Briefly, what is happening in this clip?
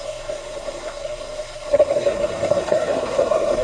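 A scuba diver breathing through a regulator underwater.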